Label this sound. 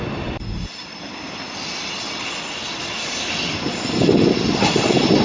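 train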